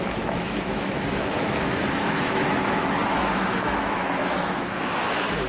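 A vehicle driving past, its engine and tyre noise swelling to a peak about three seconds in and fading away near the end.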